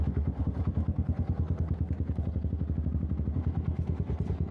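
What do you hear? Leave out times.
Small motorcycle engine running at low speed and idling, with a steady, fast, even pulse.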